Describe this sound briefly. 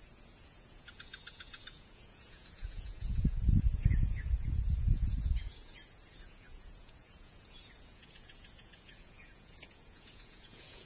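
Insects calling in a steady, unbroken high-pitched drone.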